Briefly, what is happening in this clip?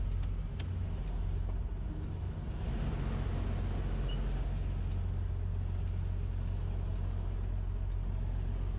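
Semi-truck tractor's diesel engine running steadily, heard from inside the cab as the tractor drives slowly through the yard without its trailer, with a few faint clicks.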